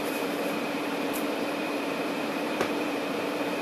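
Steady room noise with a faint electrical hum, and a soft tap about three quarters of the way in.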